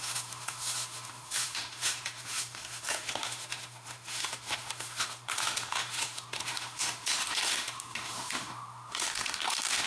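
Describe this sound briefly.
Blind-box mini figure packaging being opened by hand.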